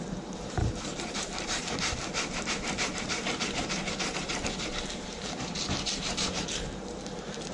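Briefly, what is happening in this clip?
A filleting knife sawing and scraping through the rib bones of a redfin perch fillet on a wooden cutting board: a faint rasping in runs of short strokes, with a few light knocks.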